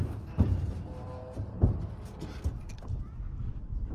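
A steady low wind rumble on the microphone with a few scattered knocks, as foals shift about inside a stock trailer.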